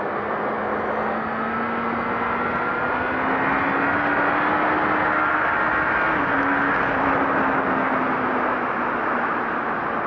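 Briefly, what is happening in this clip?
Suzuki GSX-R 750 streetfighter's inline-four engine running at cruising speed under a heavy rush of wind noise.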